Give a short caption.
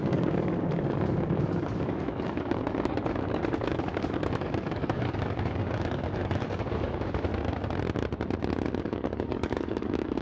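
Rocket launch heard from the ground, solid rocket boosters and engines burning during ascent: a steady deep roar laced with dense crackling.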